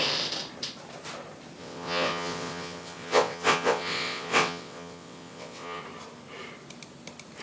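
Soft breathing and sniffing close to the microphone, with a few sharp clicks around the middle, as of something being handled on a desk.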